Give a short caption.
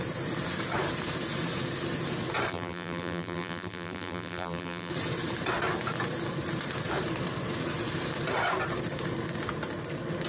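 Fried rice sizzling in a wok over a gas flame while it is stirred and turned with a plastic spatula.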